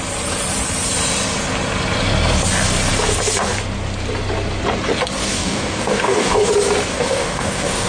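Car engine idling while its tyre rolls slowly over a row of inflatable vinyl toys and squeezes them flat: a hiss about two and a half seconds in, then a run of squeaks and sharp clicks from the plastic in the second half.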